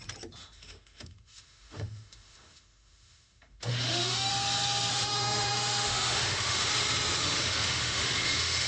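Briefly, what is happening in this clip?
A few knocks and clicks of handling.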